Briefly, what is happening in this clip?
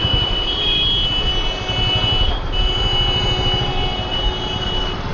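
City road traffic heard from a moving two-wheeler: a steady rumble of engines and wind on the microphone, with vehicle horns honking repeatedly.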